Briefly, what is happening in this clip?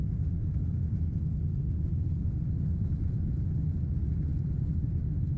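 Steady low rumble inside the cabin of a Boeing 777 airliner rolling on the ground: the jet engines and the wheels on the pavement, holding level with no spool-up.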